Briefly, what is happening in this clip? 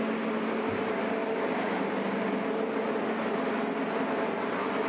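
York centrifugal chiller running: a loud, steady machine hum with several steady tones over a broad rush of noise.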